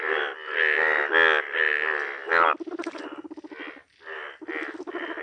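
Indian bullfrogs calling: a run of loud, repeated croaks about two a second, then a lower, fast rattling call. It breaks off briefly about three and a half seconds in before the croaking starts again.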